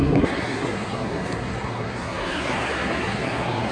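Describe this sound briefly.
Steady road-traffic noise.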